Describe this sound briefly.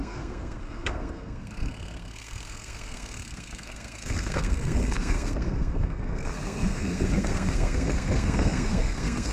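Mountain bike rolling fast down a dirt and gravel singletrack, heard from a camera on the rider: wind rushing over the microphone, tyres crunching over the dirt and gravel, and the bike knocking and rattling over bumps.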